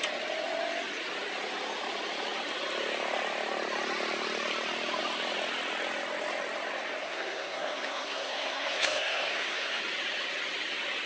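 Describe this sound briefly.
Steady rush of water flowing through a culvert drain, swelling louder several times, with a couple of sharp clicks.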